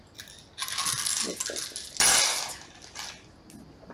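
Small hard divination pieces from a wooden bowl clattering together in a few rattling bursts. The loudest comes a little over two seconds in, followed by a few light clicks.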